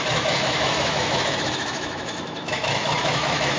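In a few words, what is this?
diesel locomotive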